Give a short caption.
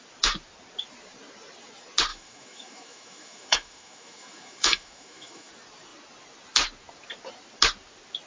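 Sharp single clicks from someone working a computer.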